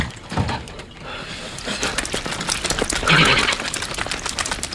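A wet man shaking himself dry like a dog, flinging water off his hair and body: a rapid flapping, spattering rattle, broken by a few short, loud animal-like snorts.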